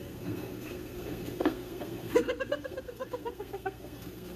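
A burst of laughter about two seconds in: a quick run of breathy 'ha's that falls in pitch and fades over a second and a half.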